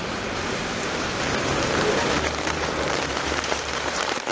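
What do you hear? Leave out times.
Steady rain falling on a wet street, a loud, even hiss with no gaps.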